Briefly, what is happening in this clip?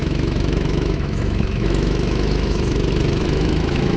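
Small petrol go-kart engine running under load, its pitch rising and falling as the kart speeds up and slows through the corners, with other karts' engines close by.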